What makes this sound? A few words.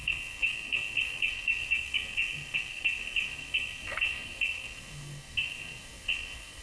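bird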